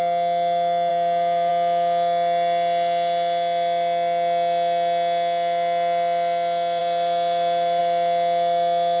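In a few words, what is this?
warning siren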